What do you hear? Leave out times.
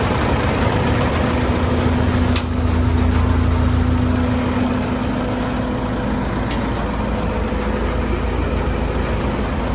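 Lincoln SA-200 DC arc welder's engine running steadily.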